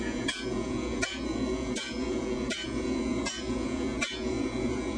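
Heavy hand hammer striking the back of an axe used as a hot set, driving it into a hot iron bloom on an anvil to cut it through. Six evenly paced blows, about one every three-quarters of a second, over a steady low hum.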